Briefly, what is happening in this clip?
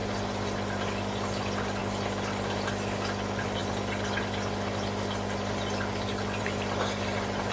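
Aquarium water pump running with a steady low hum, and water trickling and splashing, with a few faint clicks.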